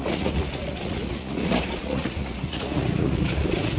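Rolling suitcase wheels rumbling and clacking over the jet bridge floor, mixed with footsteps on the bridge.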